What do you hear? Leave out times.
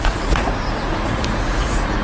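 A few clicks and knocks as the fuel nozzle is handled.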